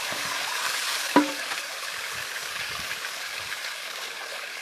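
Food sizzling steadily in a pan over the fire, with a single ringing metal clink of a utensil against the pot about one and a half seconds in.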